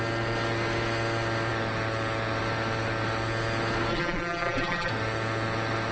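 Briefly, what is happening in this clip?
Steady hum: a low buzz with a stack of evenly spaced overtones and a light hiss, barely changing throughout.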